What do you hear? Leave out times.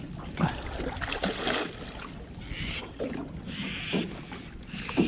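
Water splashing beside a boat as a hooked Murray cod thrashes at the surface and is scooped into a landing net, with irregular short splashes and knocks.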